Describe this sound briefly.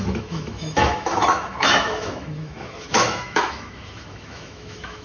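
Bowls, a plate and a strainer being handled and set down at a stainless-steel kitchen sink while washing up: a series of separate knocks and clatters.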